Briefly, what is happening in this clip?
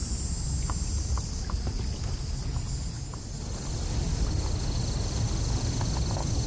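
A steady, high-pitched chorus of insects, over a low rumble.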